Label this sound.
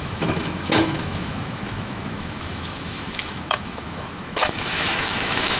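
handled objects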